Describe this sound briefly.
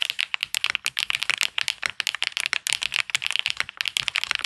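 Continuous fast typing on a Chosfox Fox65 mechanical keyboard built all-foam on an FR4 plate with Chosfox White Fox switches and PBT keycaps: a dense run of keystrokes with a sound like rolling gravel, broken by a few short pauses.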